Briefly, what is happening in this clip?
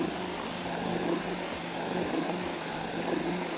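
Cordless drill with a paddle mixer running at a steady speed, churning groundbait in a plastic bucket as water is added to wet it. It gives a constant hum with a faint high whine above it.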